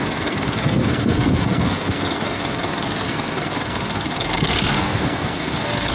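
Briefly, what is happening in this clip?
Massey Ferguson 240 tractor's three-cylinder diesel engine running steadily.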